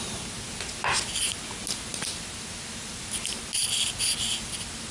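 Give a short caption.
Irregular sharp clicks and short scrapes of a precision screwdriver's small Phillips bit seating in and turning tiny screws on a circuit board inside a plastic plug-in socket housing.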